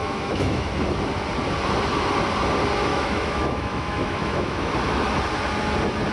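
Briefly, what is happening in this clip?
Seibu 2000 series electric commuter train (set 2047F) running, heard from inside the car.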